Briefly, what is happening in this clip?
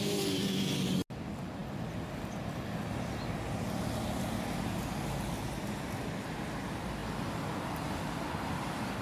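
Steady city traffic noise from cars on a nearby road.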